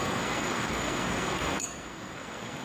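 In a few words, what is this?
spoon clink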